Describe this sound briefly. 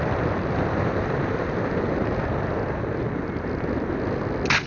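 Onboard audio of a HobbyKing Breeze model plane in flight: a steady rush of wind and motor noise.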